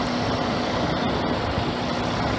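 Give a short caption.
Heavy diesel truck engine idling steadily: a constant rumble with a low, even hum.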